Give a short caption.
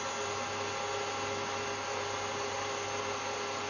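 KitchenAid stand mixer running steadily with its whisk attachment, a constant motor whine whipping egg whites into meringue as sugar goes in.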